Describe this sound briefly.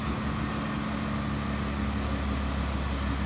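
Ram heavy-duty tow truck's engine idling steadily.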